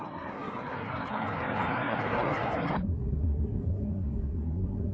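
A car drives along a road, its engine and tyre noise growing steadily louder. About two and a half seconds in it switches abruptly to the low, steady rumble of the engine and road heard from inside the car's cabin.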